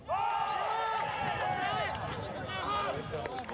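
Several voices suddenly shouting and cheering together at a goal being scored, starting under a second in and dying down after about three seconds, followed by a few sharp claps.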